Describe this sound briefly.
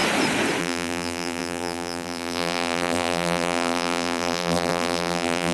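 Small waves washing over a sandy beach, the surf swelling and fading.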